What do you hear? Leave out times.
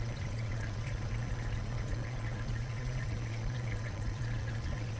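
Saltwater aquarium sump water trickling and splashing steadily, with a constant low hum underneath.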